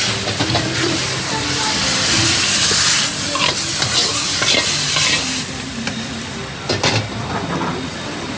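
Food sizzling in a wok over a gas burner while a metal spatula stirs and scrapes it, with sharp clanks of the spatula against the wok. The sizzle dies down about two-thirds of the way through, leaving a few scrapes and knocks as the wok is scraped out into a clay pot.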